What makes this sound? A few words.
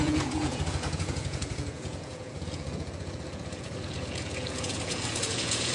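spatula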